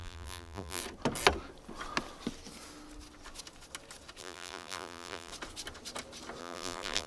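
Ratchet wrench and 13 mm socket on the front strut top-mount nuts: scattered metal clicks and clinks, more frequent near the end as the ratchet starts working a nut.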